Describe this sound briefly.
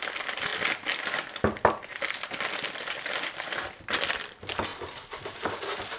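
Plastic packet crinkling and rustling as frozen meat-free sausages are shaken out of it into a frying pan, with a few sharp knocks in between.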